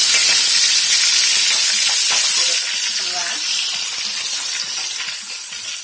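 A whole porgy sizzling loudly in a pot of hot oil, freshly lowered in, with a dense, hissing fry. The sizzle eases a little about three seconds in and carries on more softly.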